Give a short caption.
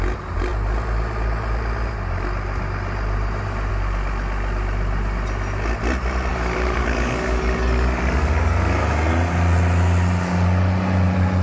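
Case MX170 tractor's diesel engine working hard under load while towing a stuck Massey Ferguson and trailer through mud.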